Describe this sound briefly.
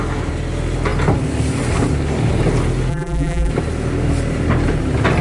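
Kato crawler excavator's diesel engine running steadily under load while it digs and moves soil, with several short metallic clanks from the working gear.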